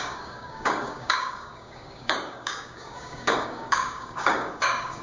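Table tennis rally: the ball clicks sharply off the paddles and bounces on the table, a quick uneven run of ticks about two a second.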